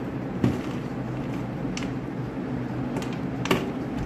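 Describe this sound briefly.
A knife cutting a pink Lux soap bar into flakes over a stainless steel plate: scattered sharp clicks and taps as the blade cuts and chunks fall onto the plate.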